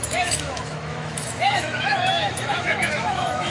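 Several people at the scene talking in raised voices, louder from about halfway through. Underneath runs a steady low hum, with a few light clicks.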